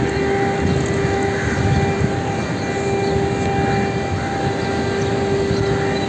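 Siren on Vivekananda Rock sounding at sunrise: one steady, unwavering tone over a low rumbling background.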